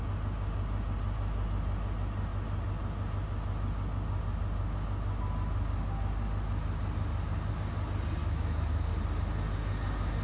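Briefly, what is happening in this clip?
A CrossCountry Voyager (Class 220/221) diesel multiple unit's underfloor diesel engines and wheels running past at close range.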